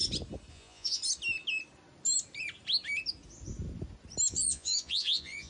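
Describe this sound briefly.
Yellow-cheeked tit calling: repeated clusters of short, sharp, high chirping notes with brief pauses between bouts, along with several low rumbles.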